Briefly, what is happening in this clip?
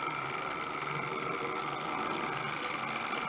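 OO gauge model Class 08 shunter running along the track hauling a short train of wagons: a steady electric-motor whine and wheel rumble.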